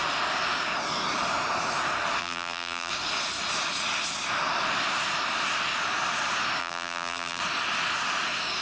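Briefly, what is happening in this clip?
Oxy-fuel torch flame hissing steadily while it heats the braze joint on a cast iron pump housing, as braze rod is melted into the crack.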